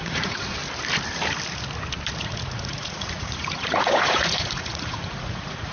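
A hooked salmon splashing once at the river's surface about three and a half seconds in, over a faint steady low rumble.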